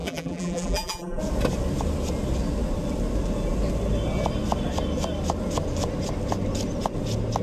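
Knife chopping a red onion against a wooden board in quick, even strokes, about four a second.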